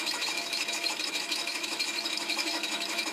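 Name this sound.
Stirling engine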